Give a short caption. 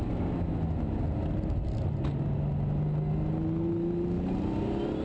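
Cabin sound of the RUF CTR 'Yellow Bird's' twin-turbo flat-six under hard racing acceleration. The engine note climbs through the revs and falls back at each gear change, over a heavy, steady drone.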